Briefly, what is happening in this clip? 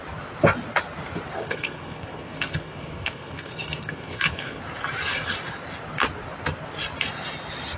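A small sheet of origami paper handled, folded and creased by fingers on a cutting mat: scattered sharp little taps and clicks with a couple of brief paper rustles.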